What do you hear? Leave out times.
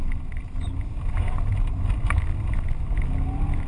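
In-car sound of a Subaru Impreza GT rally car being driven: its flat-four engine runs under load over a heavy low rumble from the car.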